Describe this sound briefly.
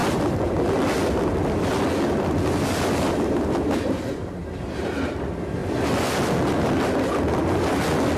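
Union Pacific railcars rolling directly overhead, heard from between the rails: a loud, continuous rumble of steel wheels on rail, cut by repeated sharp wheel clacks. The loudness dips briefly a few times.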